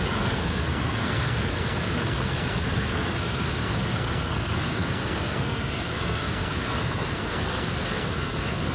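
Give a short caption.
Pratt & Whitney F117 turbofan engines of a C-17 Globemaster III running on the ground: a steady, loud jet roar with a deep rumble and a high hiss.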